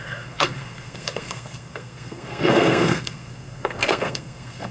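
Clear plastic oval template of a Creative Memories Custom Cutting System being handled and set on a paper mat: a sharp click, a short sliding rustle, then a couple of small clicks.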